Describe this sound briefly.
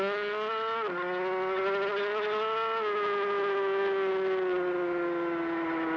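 On-board sound of a Honda NSR500 two-stroke V4 Grand Prix motorcycle at racing speed, over wind rush.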